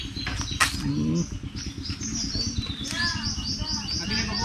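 Small birds chirping, with a quick regular run of short high chirps, about four a second, starting about three seconds in.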